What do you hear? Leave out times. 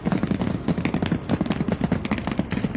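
A train rumbling in, its wheels clattering rapidly over the rails.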